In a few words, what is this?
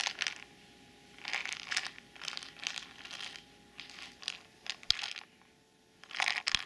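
treat ball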